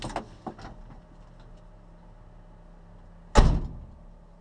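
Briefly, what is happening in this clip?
Rally car's driver door and cockpit: clicks and knocks as the driver gets out.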